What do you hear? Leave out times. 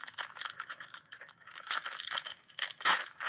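Foil trading-card pack wrapper crinkling and crackling as it is torn open by hand.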